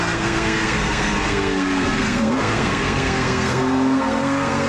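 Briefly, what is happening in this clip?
BMW M1 race car's straight-six engine heard from inside the cockpit at race pace, its note climbing steadily through each gear and dropping sharply at the gearshifts, several times over.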